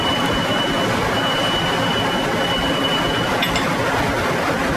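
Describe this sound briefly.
Steady machine noise of a factory shop floor.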